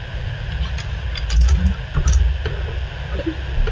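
Clothes hangers clicking against a metal closet rail as a dress is hung among other garments, with a few dull low thumps about halfway through.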